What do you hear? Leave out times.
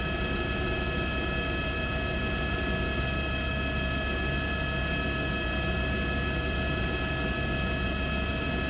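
Helicopter engine and rotor noise picked up aboard the news helicopter: a steady low rumble with several constant high whining tones over it.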